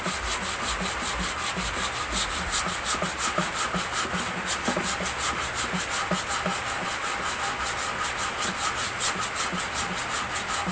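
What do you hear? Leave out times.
Sandpaper rubbed by hand on the curved wooden cradle of a homemade stand, in quick, steady back-and-forth strokes.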